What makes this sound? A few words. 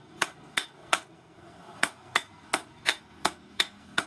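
hammer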